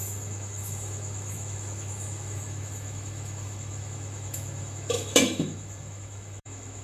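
A steady high-pitched whine over a low mains-like hum, with a brief clatter about five seconds in.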